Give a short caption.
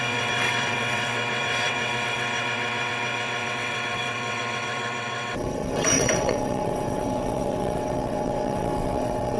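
Drill press motor starts and runs with a steady hum.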